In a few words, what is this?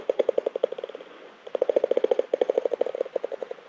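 bat detector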